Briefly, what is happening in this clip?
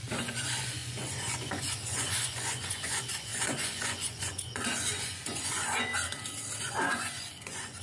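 Milk poured onto hot caramelized sugar in an aluminium wok sizzles.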